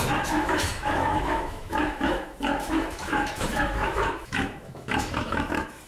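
Pigs squealing and grunting in short, rapid, repeated calls: an upset sow and her piglets, distressed at being separated for handling.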